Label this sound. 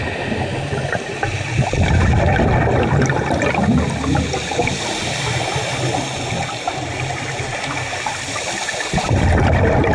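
diver bubbles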